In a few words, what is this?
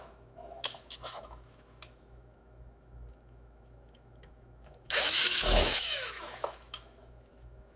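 electric screwdriver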